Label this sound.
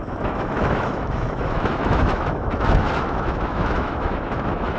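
wind noise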